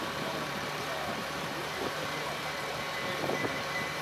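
Heavy truck engine idling steadily, a constant hum with a few fixed tones over it.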